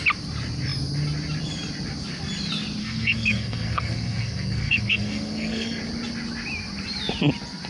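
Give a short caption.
Young chickens pecking papaya seeds from an open palm: clusters of sharp pecking taps with short chirps.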